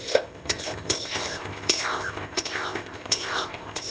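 Metal spatula scraping and stirring round an iron kadai, in repeated strokes about two a second, as semolina mixture is cooked down in sugar syrup until the syrup dries off.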